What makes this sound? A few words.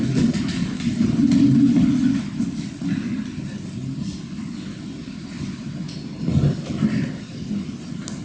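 chairs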